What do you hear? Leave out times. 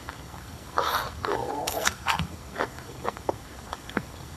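Soft close-up chewing of a fresh rice-paper spring roll with lettuce.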